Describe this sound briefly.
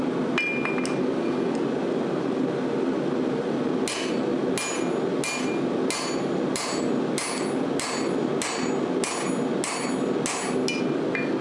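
Hammer blows on a red-hot steel bar against an anvil, each with a short metallic ring. The blows come in short irregular runs.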